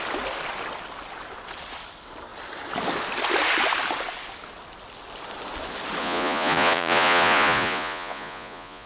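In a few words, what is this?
water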